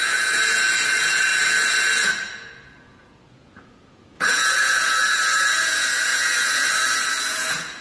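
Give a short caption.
Circular saw plunge-cutting into a van's wooden floor board.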